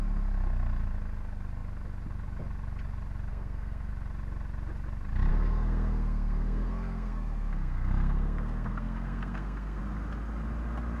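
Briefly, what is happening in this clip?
Stock exhaust of a Hyundai i20 Elite with the 1.2-litre four-cylinder petrol engine, heard right at the tailpipe while the car drives.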